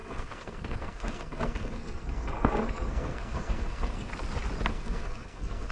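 Mountain bike riding over a rough trail: wind buffeting the microphone, with many irregular clicks and knocks from the tyres and the bike rattling over the ground.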